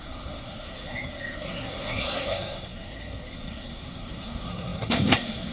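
Longboard wheels rolling on asphalt, with two sharp clacks a quarter second apart about five seconds in as the front and back wheels cross a metal drainage grate.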